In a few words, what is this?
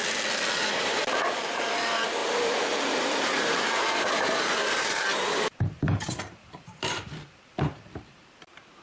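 thickness planer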